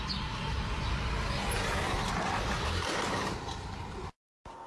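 Car and street traffic noise heard from inside a car: a steady low rumble, with two louder rough bursts about two and three seconds in. It cuts off suddenly just past four seconds, and a faint hiss follows.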